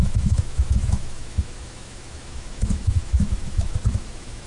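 Computer keyboard typing: quick runs of dull key taps, one at the start and another about three seconds in.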